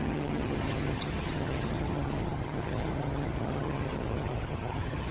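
Ocean surf: a wave breaking near the start, then foam washing up and over the sand, with wind buffeting the microphone.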